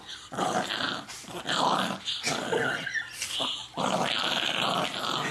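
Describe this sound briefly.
Maltipoo puppy growling over her bone, guarding it.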